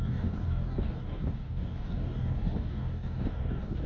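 Sailing yacht's auxiliary engine running steadily at low revs, a low, even hum.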